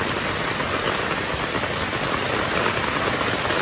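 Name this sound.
rain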